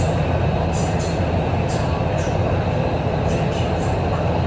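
Kunming Metro Line 5 train running between stations, heard from inside the car: a steady, loud rumble of wheels and running gear with no pauses. A public-address announcement plays faintly over it.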